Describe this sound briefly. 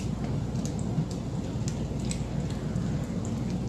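Silicone spatula stirring shredded jackfruit in a thin buttermilk marinade in a stainless steel bowl: faint wet squishing with scattered light clicks.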